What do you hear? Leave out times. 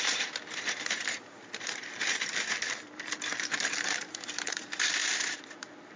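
Small plastic LEGO pieces clattering and clicking against each other in a plastic bag and on a glass desktop, with the bag crinkling.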